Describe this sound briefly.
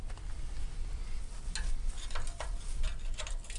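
Irregular metallic clicks and clinks of a screwdriver working against the steel knife sections of a New Holland 451 sickle bar mower's cutter bar as the worn blades are pried off, over a low steady rumble.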